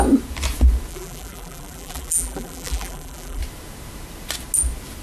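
A tarot deck being shuffled by hand: quiet handling of the cards with soft low bumps and three sharp card clicks spaced a couple of seconds apart.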